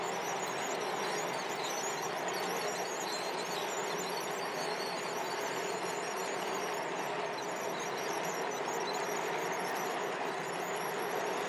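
Model railroad locomotives running: a steady, dense mechanical noise with a wavering high-pitched squeal.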